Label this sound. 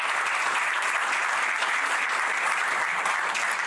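applause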